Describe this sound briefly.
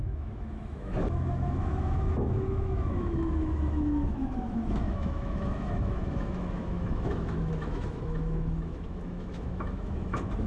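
Autocar/Heil front-loader garbage truck's diesel engine running under load, its pitch rising and falling several times as the truck drives and works its hydraulics, heard from inside the hopper. Scattered metal knocks and rattles from the body and the packer panel as it moves through the trash.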